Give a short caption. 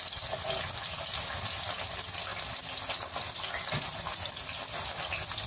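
Whole garlic cloves, shallots, red chillies and candlenuts sizzling steadily in shallow vegetable oil in a frying pan.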